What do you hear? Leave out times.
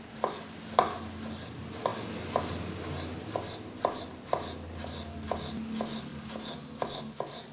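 Kitchen knife slicing a tomato on a wooden board.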